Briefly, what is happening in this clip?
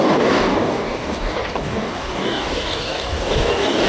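Sea waves washing in.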